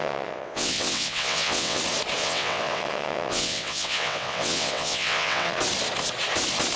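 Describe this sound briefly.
A string of rifle shots, some single and some in quick runs of several shots.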